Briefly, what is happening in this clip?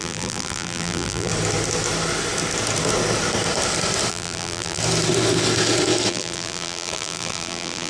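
Kato N gauge model train, a Type 8620 steam locomotive pulling Series 50 carriages, running on the track: a steady rolling hiss of motor and wheels on rail over a low hum.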